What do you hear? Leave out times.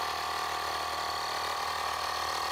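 Portable tyre compressor running steadily with a loud, even hum and hiss.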